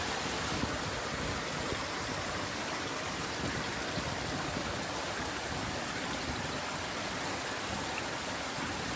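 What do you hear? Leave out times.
Steady rush of a waterfall plunging into its pool.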